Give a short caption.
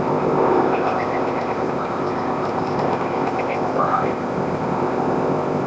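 Steady road and tyre noise inside a car's cabin cruising at motorway speed, about 93 km/h.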